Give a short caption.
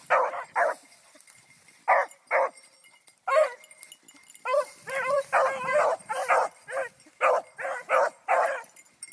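Several beagles baying in rapid runs of short, pitched barks, the voices overlapping.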